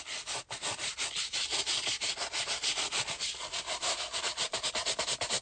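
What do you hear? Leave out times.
Two soft thumps.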